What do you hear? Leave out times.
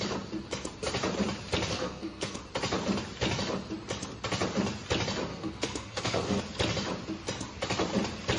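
Automatic cartoning machine running: continuous fast clicking and clatter from its mechanisms as it forms and loads small cartons on a rotary turntable.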